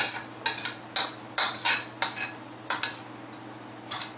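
A metal spoon clinking and scraping against a ceramic bowl as thick black bean sauce is scraped out onto rice. The sharp, ringing clinks come about two a second, with a short pause near the end.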